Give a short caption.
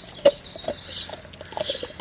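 Domestic hen clucking in short soft calls.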